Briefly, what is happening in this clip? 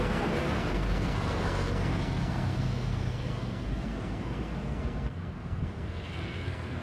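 Jet engines of an Airbus A330 widebody airliner at takeoff thrust as it climbs away.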